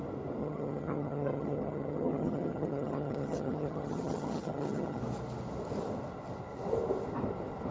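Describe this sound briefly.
Cabin running noise of a JR 211 series 3000 electric multiple unit pulling away from a station: a steady rumble of wheels and running gear that grows a little louder as the train gathers speed.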